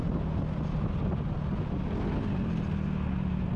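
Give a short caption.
Yamaha Majesty S scooter's 155 cc single-cylinder engine running under way, heard over road and wind noise.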